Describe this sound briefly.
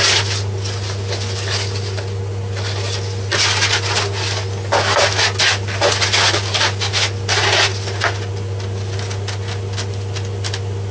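Hands handling and sliding a wooden saw-guide board on a foam sheet: scattered rubbing and rustling with a few light knocks, in three short spells, over a steady low hum.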